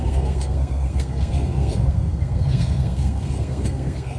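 Crochet hook and acrylic yarn being worked by hand: faint light clicks over a steady low hum, with a short high chirp near the end.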